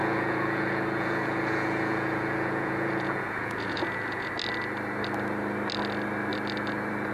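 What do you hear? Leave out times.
Subaru WRX's turbocharged flat-four engine and road noise heard inside the cabin while driving, the engine hum rising and falling in pitch with the throttle.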